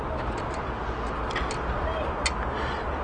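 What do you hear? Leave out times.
Steady rumbling outdoor background noise with scattered sharp clicks.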